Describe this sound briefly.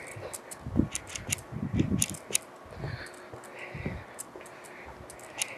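Footsteps on a concrete sidewalk.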